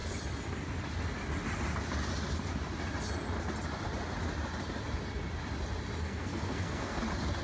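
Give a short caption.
Freight train passing close by: steady rumble and clatter of freight-car wheels on the rails, with sharp clicks.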